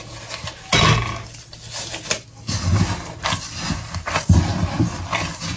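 Gloved hands squeezing and kneading crumbly flour-and-sesame-seed dough in a glass bowl, in repeated soft squishing, crunching rustles. About a second in comes one sharp knock, the loudest sound.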